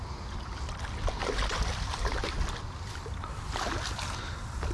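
A hooked mirror carp thrashing and splashing at the water's surface as it is drawn over a landing net, in irregular bursts of slapping water.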